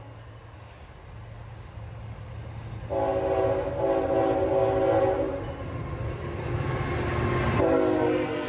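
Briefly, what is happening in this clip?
Canadian National freight train's diesel locomotive horn sounding three blasts.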